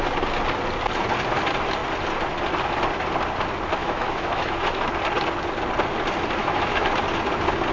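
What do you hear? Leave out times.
Heavy storm rain and wind, a loud steady rush.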